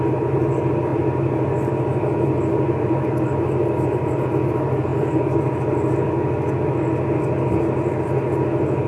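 Felt-tip marker scribbling on a tile, faint, over a steady background hum.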